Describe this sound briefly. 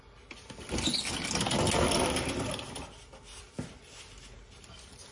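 Ratchet wrench clicking in two spells as the oil drain plug is run back into the oil pan.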